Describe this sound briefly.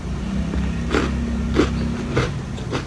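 Crunchy bite and chewing of a macadamia nut tart with a thick, crisp pastry shell.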